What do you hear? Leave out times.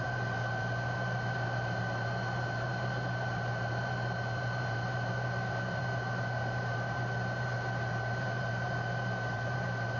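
Tupolev Tu-134B-3's rear-mounted Soloviev D-30 turbofans heard inside the cabin, running steadily with a strong low hum and a steady high whine.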